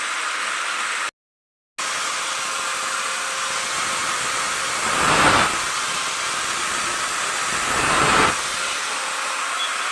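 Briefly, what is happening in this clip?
Hand-held angle grinder with a sanding disc grinding the edge of an aluminium door frame.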